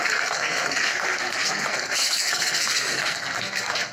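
Audience applauding at the end of a dance performance: a dense, steady patter of many hands clapping, briefly a little louder a little over two seconds in.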